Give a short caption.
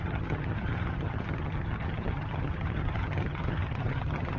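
Motorcycle riding at a steady road speed: loud, constant wind rush over the microphone with a low engine drone underneath.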